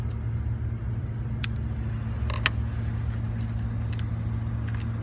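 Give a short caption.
Steady low motor hum running under a few light clicks from monofilament fishing line and tackle being handled.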